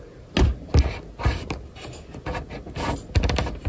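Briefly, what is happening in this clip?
Handling noise from a camera being moved about and set down: a few knocks.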